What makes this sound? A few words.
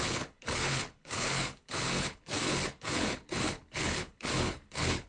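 hand saw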